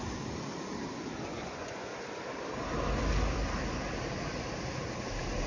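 Ocean surf breaking and washing up the beach, with wind rumbling on the microphone from about halfway through.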